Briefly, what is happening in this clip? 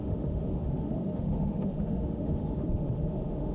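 Steady low rumble on the microphone.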